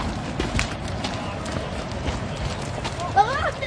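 Footsteps on a dirt and stone trail, a scattering of short scuffs and steps over a steady background rush. A high-pitched voice calls out near the end.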